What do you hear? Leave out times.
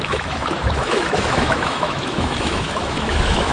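Sea waves washing and splashing against breakwater boulders, with wind buffeting the microphone in low gusts.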